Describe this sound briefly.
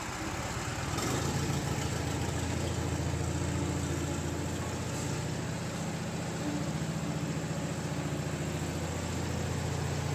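Bolens HT-20 garden tractor's engine running steadily just after its first cold start following long storage, while the tractor is driven around.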